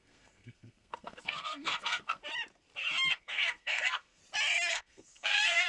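Chickens squawking loudly in alarm as they are grabbed and chased, a string of harsh, wavering cries that starts about a second in.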